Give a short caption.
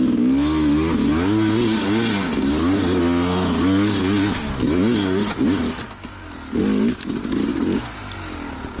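Two-stroke dirt bike engine being ridden hard on trail, revving up and down over and over.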